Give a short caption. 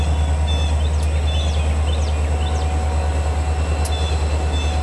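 N scale model train, an Erie Lackawanna GP7 pulling autoracks and boxcars, running past on the track. A low steady hum runs under a thin high whine, and the wheels click in quick pairs over the rail joints.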